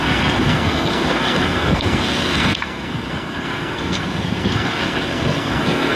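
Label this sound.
wind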